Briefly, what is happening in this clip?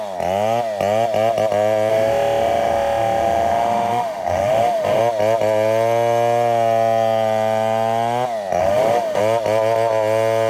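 Two-stroke chainsaw engine running unevenly.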